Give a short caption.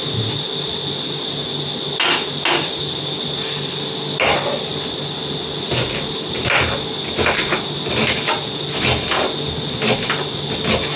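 Kitchen knife chopping green onions on a wooden cutting board.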